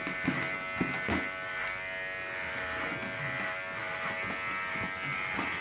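Steady electric buzz, with a couple of light clicks a little over half a second in.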